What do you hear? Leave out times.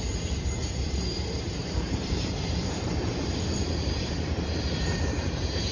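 Freight train cars (boxcars and covered hoppers) rolling steadily past on the track: heavy low rumble of wheels on rail.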